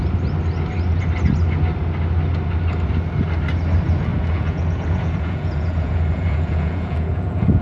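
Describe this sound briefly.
A vehicle driving, heard from inside the cabin.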